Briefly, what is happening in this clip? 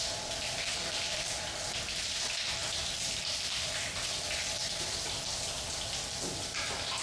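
Shower spray pattering and splashing into a bathtub, over a steady hum.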